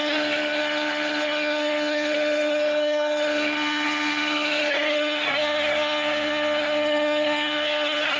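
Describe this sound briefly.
CNC router spindle with its bit cutting grooves into laminated particle board.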